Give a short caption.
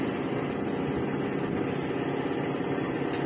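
Motorboat engine running steadily at low speed.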